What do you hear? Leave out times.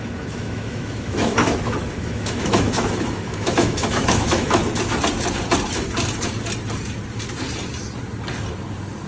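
Heil Rapid Rail automated side-loader garbage truck running.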